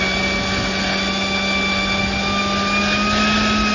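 70 mm electric ducted fan spinning at high speed with a steady whine whose pitch creeps slowly upward as it is sped up. It is producing a lot of thrust, heard from inside the fuselage's air intake.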